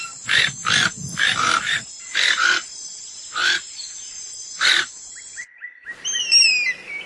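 Toucan calling: a run of about ten short, harsh calls, unevenly spaced, over a steady high-pitched tone. About five and a half seconds in, the toucan stops and a bird of prey gives several thin, high calls, each falling in pitch.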